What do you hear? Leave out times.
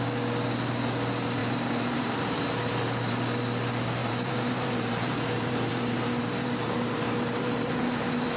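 Steady drone of aircraft ramp machinery beside a parked airliner: a constant hum and a steady whine over an even rushing noise.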